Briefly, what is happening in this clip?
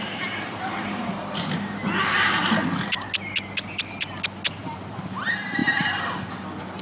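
A horse whinnying.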